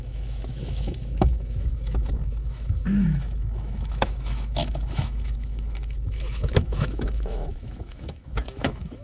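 Car engine running, heard inside the cabin as a steady low rumble, with scattered clicks and knocks. The rumble dies away about seven and a half seconds in.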